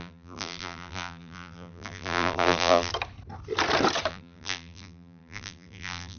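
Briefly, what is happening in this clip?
Workshop sounds from unpacking a new motor trike from its shipping crate.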